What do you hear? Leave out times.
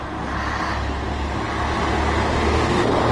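JR Shikoku 1500 series diesel railcar pulling away under power. Its engines drone, building up as it nears and passes, and the wheels clack over the rail joints.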